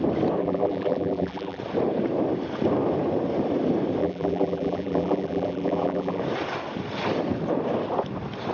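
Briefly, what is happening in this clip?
Water rushing and splashing around a rider sliding down an open water slide, heard close up from a body-worn camera.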